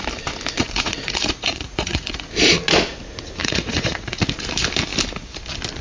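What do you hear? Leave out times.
Foil blind bag crinkling as it is snipped with scissors and pulled open by hand.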